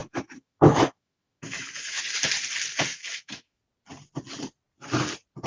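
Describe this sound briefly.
Rolling pin crushing Nutter Butter cookies inside a zip-top plastic bag: crunching with plastic crinkle in short back-and-forth strokes.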